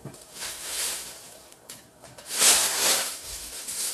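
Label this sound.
handling noise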